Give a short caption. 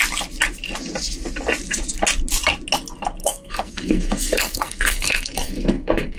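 Crunching and chewing of crispy sauce-glazed Korean fried chicken: a continuous irregular run of crackling bites and chews, with louder crunches now and then.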